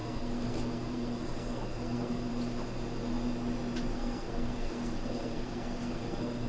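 Steady mechanical hum of running machinery, with a low drone and a few faint, short clicks over it.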